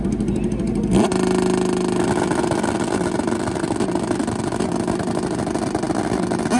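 Two drag-racing motorcycles running at the starting line. Their engines idle with a low rumble, step up to a steady higher revving note about one and a half seconds in, then climb in pitch near the end as the bikes launch.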